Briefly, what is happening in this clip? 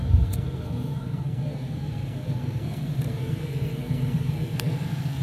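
A steady low mechanical rumble with a running, engine-like hum.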